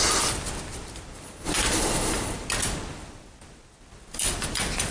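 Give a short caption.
Cleaning rod pushing a felt patch through a .22 pistol barrel: faint scraping, sliding rubs in two strokes.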